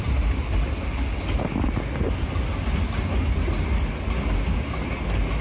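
Talyllyn Railway narrow-gauge train approaching across the Dolgoch viaduct: a steady low rumble with a few faint clicks, mixed with wind buffeting the microphone.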